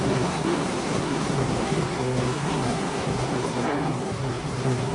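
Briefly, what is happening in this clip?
Large vertical band saw cutting lengthwise through a big log: a steady rasping saw noise over a constant machine hum.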